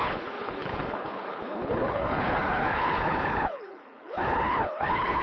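Four ZMX Fusions 2206 2300kV brushless motors screaming on an FPV racing quad, spinning DAL 5040 three-blade props, with heavy rushing noise underneath. The whine rises and falls in pitch with the throttle and drops off sharply for about half a second about two-thirds of the way in before climbing again.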